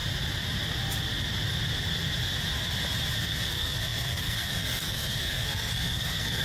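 Steady, high-pitched drone of an insect chorus in the trees, unchanging throughout, over a low rumble.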